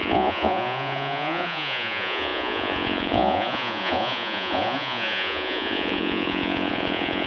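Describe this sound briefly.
Stihl 460 Magnum two-stroke chainsaw sawing into the trunk of a hung-up tree. The throttle is opened and let off again and again.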